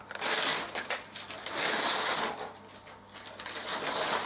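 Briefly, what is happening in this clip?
Rummaging through the kit's small parts by hand: rustling that swells and fades several times, with a few small clicks.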